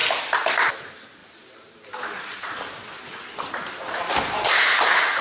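Table tennis ball clicking sharply off the bats and the table. There are quick hits, then a lull of about a second, then a rally with the hits growing louder toward the end.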